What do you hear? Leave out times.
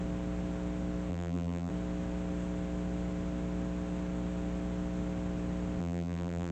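Steady electrical mains hum with a faint hiss, unchanging throughout; no other sound.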